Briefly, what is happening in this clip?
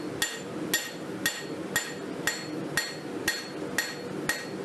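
Hand hammer striking red-hot steel on a steel anvil as a kukri blade is rough-forged from an old farrier's rasp.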